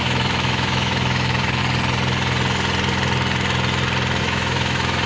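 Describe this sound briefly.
KLW-150D diesel plastering machine running.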